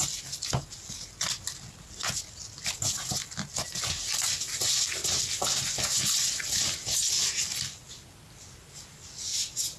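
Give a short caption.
Gloved hands kneading empanada dough of flour, water and oil in a glass bowl.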